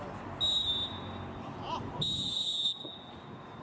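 Referee's whistle blown twice: a short blast about half a second in, then a longer blast that stops sharply, over faint voices from the pitch.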